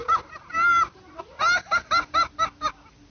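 High-pitched cackling laughter: runs of rapid 'ha-ha' bursts, about five a second, with one longer drawn-out note about half a second in. It stops shortly after two and a half seconds in.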